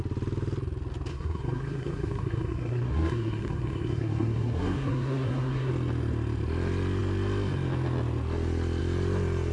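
Kawasaki KLX dirt bike's single-cylinder four-stroke engine running under changing throttle, its pitch stepping up and down several times. A few sharp clacks come about half a second in.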